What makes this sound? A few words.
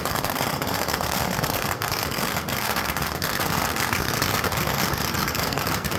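firecrackers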